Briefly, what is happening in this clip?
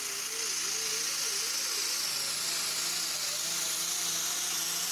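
A turbocharged International pulling tractor running at full throttle on a pull, with a loud turbo whine over the engine.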